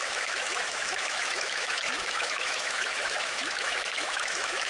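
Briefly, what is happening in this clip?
Steady aquarium bubbling: a continuous water hiss dotted with many small bubble pops, even throughout.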